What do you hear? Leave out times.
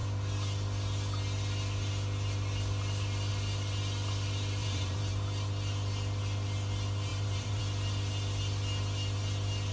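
Steady electric hum of running aquarium equipment, with a fine hiss of airstone bubbles rising in the water.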